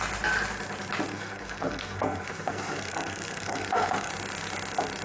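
Chopped garlic sizzling in hot oil in a kadai, with a wooden spatula clicking and scraping against the pan as it is stirred, in irregular sharp ticks over a steady hiss.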